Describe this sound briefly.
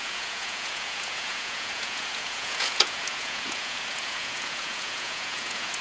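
Steady rain falling.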